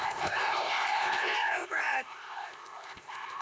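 Several spectators shouting and cheering at once, with high-pitched, overlapping voices. The shouting is loud for about two seconds, then drops to fewer, quieter calls.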